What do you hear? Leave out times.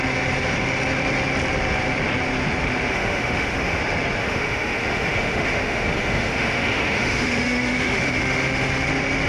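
Vehicle engine running while driving, with road noise.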